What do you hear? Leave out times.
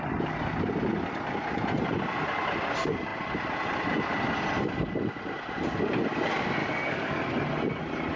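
An ERF lorry tractor unit's diesel engine running as the truck comes round a roundabout and drives past at low speed.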